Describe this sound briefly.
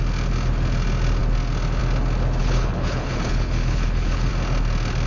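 Straight truck's engine running steadily as the truck rolls slowly, heard from inside the cab as a low rumble.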